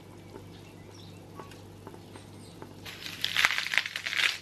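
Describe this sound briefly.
Fresh puha (sow thistle) greens handled and broken up by hand.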